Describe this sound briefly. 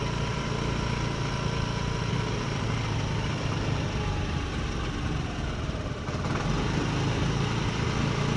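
Scooter engine idling while carbon-cleaning liquid is drawn into it through a syringe pushed into an engine hose.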